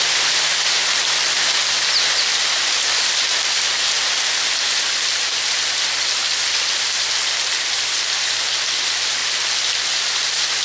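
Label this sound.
hiss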